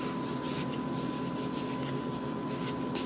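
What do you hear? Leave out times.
Trading cards (Magic: The Gathering) being fanned and slid through the hands, with soft, light flicks and scrapes of card stock over a steady low electrical hum.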